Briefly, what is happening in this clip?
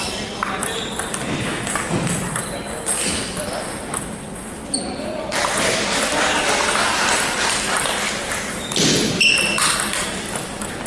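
Table tennis rally: the celluloid ball clicking off the table and the paddles in a run of sharp ticks, over a murmur of voices in a large gym hall.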